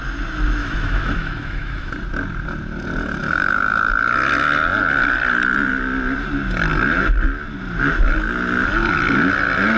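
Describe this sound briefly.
Motocross bike engine revving up and dropping back over and over as the rider opens and closes the throttle and shifts through the gears around the track.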